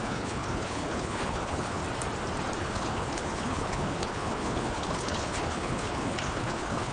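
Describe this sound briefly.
Gentle rain falling steadily: an even hiss of rain with scattered sharp ticks of single drops.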